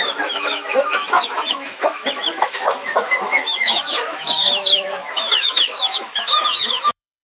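A brood of chicks peeping rapidly over a hen's low clucking. The sound cuts off abruptly near the end.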